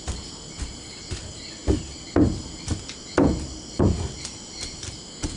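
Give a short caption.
Cassava being mashed with a hand pounder in a wooden trough, a stage in making chicha de yuca.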